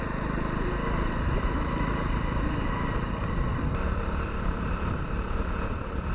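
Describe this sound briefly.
Motorcycle engine running steadily while riding along a rough dirt road, with wind rushing over the microphone.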